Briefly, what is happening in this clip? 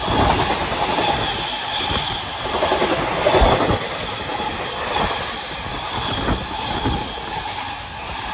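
An electric passenger train passing close by gives a dense steady rumble.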